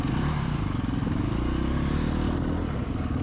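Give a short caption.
Husqvarna FE 350 dirt bike's single-cylinder four-stroke engine running under load, its pitch rising and falling again and again as the throttle opens and closes.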